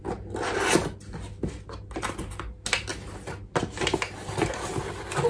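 Product packaging being handled and opened by hand: paper and cardboard rustling, scraping and tearing, with small knocks of items set down on the desk.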